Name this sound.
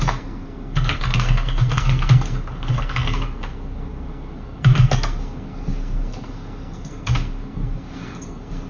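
computer keyboard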